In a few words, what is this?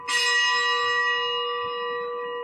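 bell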